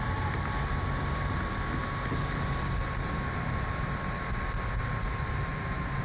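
Steady low hum and hiss with a faint steady high whine, broken by a few soft, scattered computer keyboard and mouse clicks.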